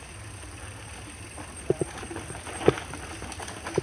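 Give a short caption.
Mountain bike rolling along a rough dirt trail: a steady low rumble.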